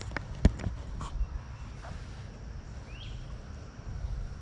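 Several sharp clicks in the first second and a half over a steady low rumble, with one short rising bird call about three seconds in.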